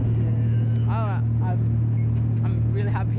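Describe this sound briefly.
Amphibious tour boat's engine running with a steady low hum, with people's voices over it.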